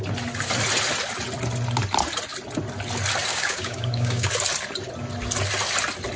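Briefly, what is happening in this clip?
Panasonic NA-F140B6 top-loading washing machine agitating its load of jeans in rinse water: water sloshing and churning.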